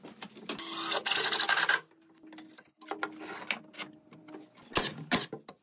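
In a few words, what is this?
impact driver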